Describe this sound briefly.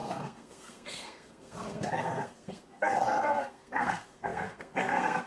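Two dogs growling at each other in short bursts as they play-fight, mouthing and wrestling.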